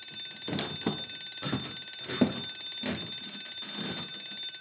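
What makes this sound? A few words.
bell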